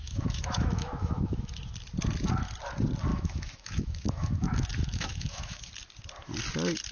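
Dry birch bark strips crackling and rustling as they are handled and threaded through the woven loops of a bark sheath, in many small irregular clicks. Near the end a drawn-out voiced 'uh' is heard.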